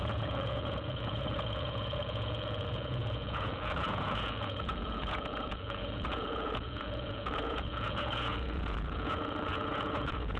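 2003 Yamaha Big Bear 400 ATV's single-cylinder four-stroke engine running while riding, its note changing a few times.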